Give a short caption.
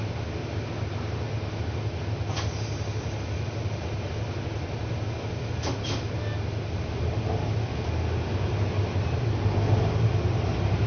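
Inside a NABI 40-SFW transit bus under way, its Cummins ISL9 straight-six diesel engine drones steadily.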